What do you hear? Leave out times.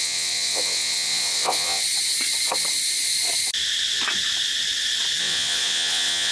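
A cleaver chopping carrots and potatoes on a wooden board.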